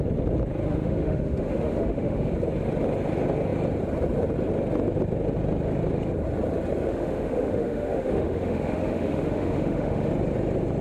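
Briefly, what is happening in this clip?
Motorcycle engine running steadily while riding, mixed with a low, even rush of wind on the microphone.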